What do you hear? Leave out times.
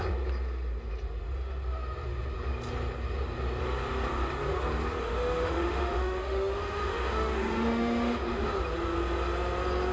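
BMW Compact Cup race car's engine at full racing pace, heard from inside the stripped cabin. Its pitch climbs repeatedly under acceleration and drops back at gear changes and under braking for corners, over a steady low rumble of road and drivetrain noise.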